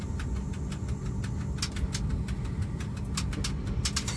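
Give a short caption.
Cab of a ChS4 electric locomotive under way: a steady low rumble of the running locomotive and its wheels on the rails, with fine rapid clicking throughout.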